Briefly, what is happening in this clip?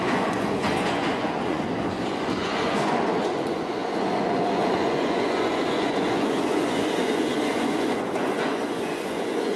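New York City Subway train running into the station, with steady wheel-on-rail noise and clicking over rail joints.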